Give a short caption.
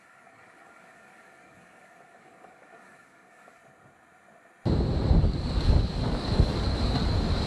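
Volvo Ocean 65 racing yacht sailing fast in heavy wind and sea.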